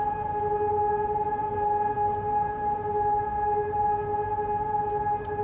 köln, hohenzollernbrücke - sirens testing, all clear signal
city wide sirens test, churchbells, wind, sounds of nearby train bridge